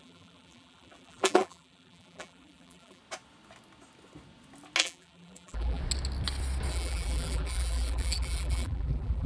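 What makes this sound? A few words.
compressed air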